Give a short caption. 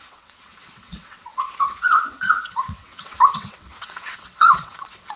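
24-day-old flat-coated retriever puppies feeding at a stainless steel puppy pan.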